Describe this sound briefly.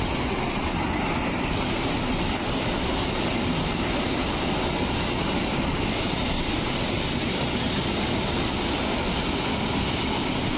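Loaded container freight train's wagons rolling past on the rails with a steady, loud wheel-and-rail noise.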